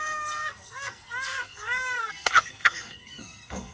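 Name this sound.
otter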